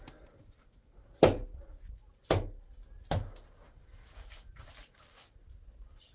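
Sharp knocks from block-laying work on a concrete-block wall: three loud ones about a second apart near the middle, lighter taps before them, and some scraping after.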